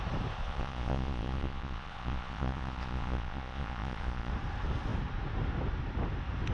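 Wind buffeting the microphone of a cyclist riding at race speed: a steady, heavy rumble with an even rush of air and road noise over it, and a brief tick near the end.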